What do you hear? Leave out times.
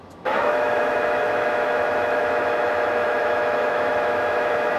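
Metal lathe running while turning an axle down, a steady machine whine of several tones from the motor and drive.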